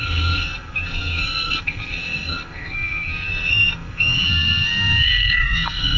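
Juvenile peregrine falcon begging for food: a run of drawn-out, high wailing calls, each about a second long with short breaks, the last one longer. A steady low hum runs underneath.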